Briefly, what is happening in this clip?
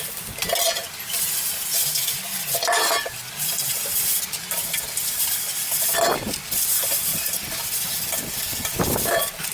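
A hand smearing wet cleaning paste over the outside of a metal cooking pot: soft, wet rubbing.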